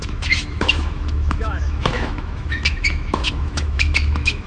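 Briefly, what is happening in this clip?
Tennis rally on a hard court.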